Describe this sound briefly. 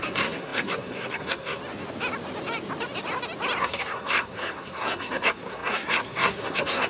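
A colony of black skimmers calling without pause: a dense chorus of short, barking yaps.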